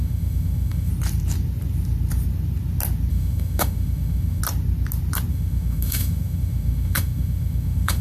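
Slime being pressed and poked by hand on a hard floor, giving a scatter of about eight sharp clicks and pops from about a third of the way in to near the end, over a steady low hum.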